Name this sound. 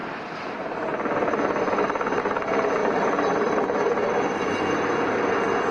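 steam locomotive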